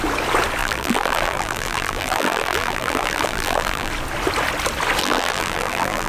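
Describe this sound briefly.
Small waves on a calm sea lapping and splashing.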